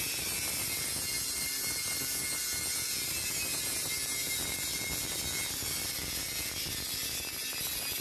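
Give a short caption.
Stick (arc) welding.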